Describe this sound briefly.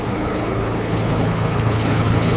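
A steady, low engine drone that grows gradually louder.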